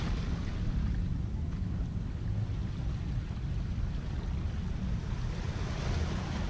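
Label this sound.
waves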